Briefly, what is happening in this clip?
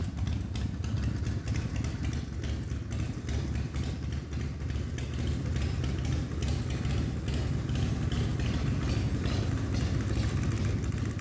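Harley-Davidson Softail V-twin being started: a brief burst of cranking, a short pause.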